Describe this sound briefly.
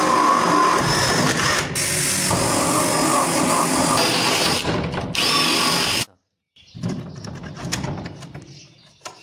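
Cordless drill spinning a hole saw through a wooden door, boring the holes for a lock's handle spindle and cylinder.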